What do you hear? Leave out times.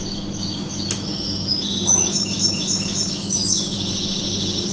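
A bird chirping and trilling in short, high, whistled phrases, over a low steady hum, with a few sharp clicks early on.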